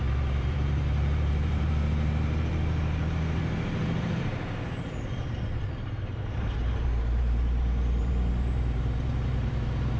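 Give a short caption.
Semi truck's diesel engine running under way.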